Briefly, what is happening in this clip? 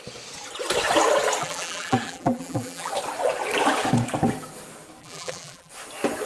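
Shallow water splashing and sloshing as someone wades along a narrow concrete tunnel channel.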